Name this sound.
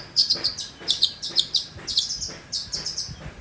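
shrike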